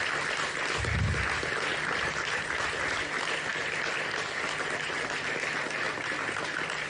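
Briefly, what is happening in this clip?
Audience applauding, the clapping slowly dying down.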